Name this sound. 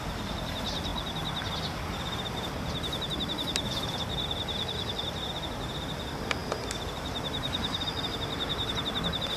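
cricket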